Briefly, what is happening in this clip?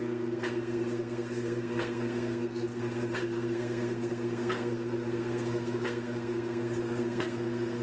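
Kenmore Series 80 belt-driven top-load washing machine running its spin cycle.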